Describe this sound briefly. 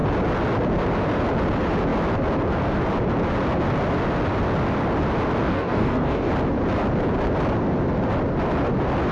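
Heavy wind noise buffeting the EKEN H9R action camera's built-in microphone while riding a scooter at speed: a loud, steady rush near full scale that covers everything else.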